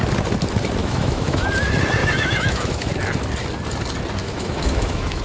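A horse whinnies once, about two seconds in, over the clatter of horses' hooves and a heavy low rumble of storm wind.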